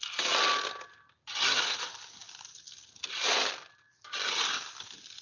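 Four crunching, rustling noises about a second apart, with short quiet gaps between them.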